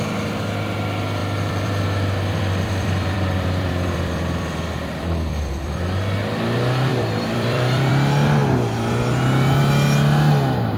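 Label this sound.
truck engine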